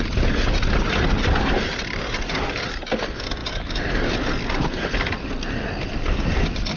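Electric mountain bike rolling down a rough dirt trail: tyres crunching over the ground and the bike rattling and clacking over roots and bumps, over a constant low rumble.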